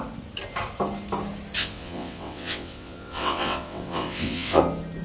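Light clicks and rattles of hands pushing a fuel hose onto the fuel tap of a Stanley petrol generator, with two short low vocal sounds of effort, about a second in and near the end.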